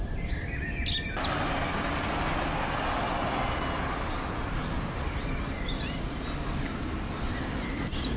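Street ambience: a steady wash of traffic noise, with birds chirping briefly near the start and again near the end.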